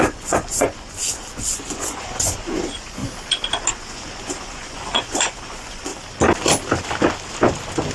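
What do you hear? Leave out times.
Scattered clicks and knocks of the steel blade and tools being handled and set in a bench vise.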